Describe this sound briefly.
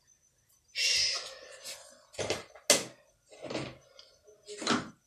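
Several faint knocks and taps of a small bottle and tools being handled and set down on a padded work table.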